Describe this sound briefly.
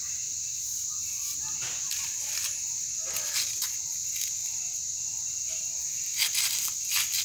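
A steady, high-pitched insect chorus drones on without a break.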